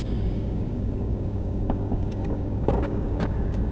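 Light plastic clicks and taps from a wall socket outlet and its wires being handled while the wires are connected, about half a dozen spread through, over a steady low background rumble.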